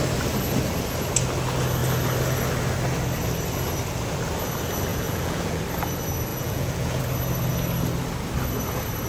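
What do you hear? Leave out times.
Steady outdoor rumble of distant engine and traffic noise, with a low hum that swells and fades.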